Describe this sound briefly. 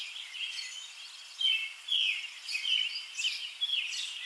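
Small birds chirping and singing.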